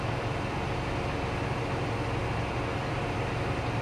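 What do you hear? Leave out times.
John Deere 8260R's 9-litre six-cylinder PowerTech diesel idling steadily, heard from the cab.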